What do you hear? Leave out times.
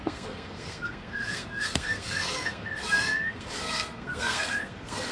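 Goat being milked by hand into a pot.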